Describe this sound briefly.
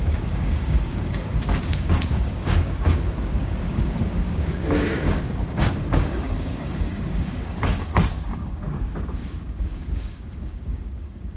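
ED75 AC electric locomotive hauling Chiki 6000 flatcars past and away.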